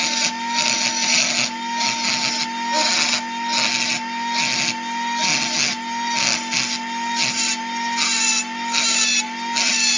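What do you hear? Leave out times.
Rotary tool (Dremel) on a flex shaft running with a steady whine, a Rotozip tile-cutter bit grinding grooves into a wooden stick in short repeated passes, each pass adding a rasping hiss.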